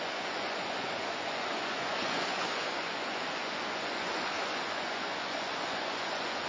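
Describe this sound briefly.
Sea surf breaking on the shore.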